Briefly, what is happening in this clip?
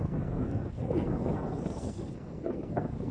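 Wind buffeting the microphone outdoors.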